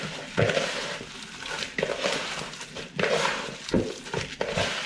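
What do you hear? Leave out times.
Hands squeezing and kneading a raw ground-beef meatball mixture, wet with egg and breadcrumbs, in a plastic bowl: an irregular run of soft handling sounds with a few sharper clicks.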